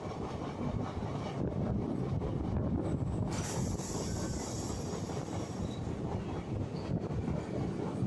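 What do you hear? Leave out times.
DEMU passenger train running at speed, heard from its open doorway.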